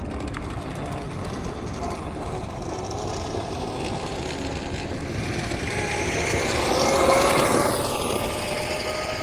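Electric motor of a motorized kick scooter whining, its pitch sliding up and down, over a rough rasping noise. The sound swells to its loudest about seven and a half seconds in.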